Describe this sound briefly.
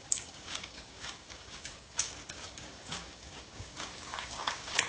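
Fork and knife clicking and scraping on a ceramic plate while eating salad: a series of light taps.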